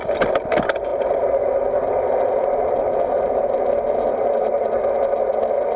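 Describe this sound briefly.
Mountain bike riding along, heard through a microphone mounted low at the front: a steady rushing hum of tyres and wind.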